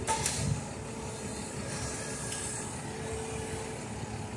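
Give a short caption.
Railroad maintenance-of-way machine's diesel engine idling steadily.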